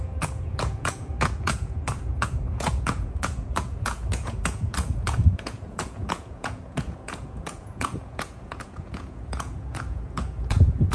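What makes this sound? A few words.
horse hooves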